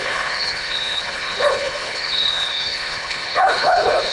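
A dog barking: one short bark, then two barks in quick succession about a second and a half later, over a steady high chirring of night insects.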